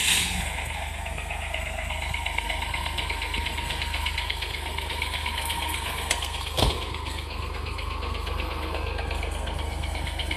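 Ten-wheel truck's diesel engine idling steadily, with a short hiss near the start and a single knock about six seconds in.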